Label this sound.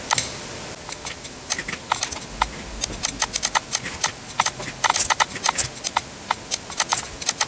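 computer mouse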